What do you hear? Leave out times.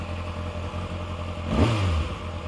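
Kawasaki Ninja ZX-6R's 636 cc inline-four engine idling steadily.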